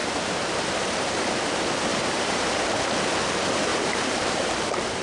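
Mountain stream rushing steadily over rocks, with a brief sharp sound near the end.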